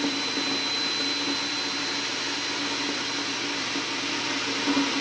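Chauvet Funfetti confetti machine's blower motor running at full speed as it blows confetti out: a steady high whine over a rush of air.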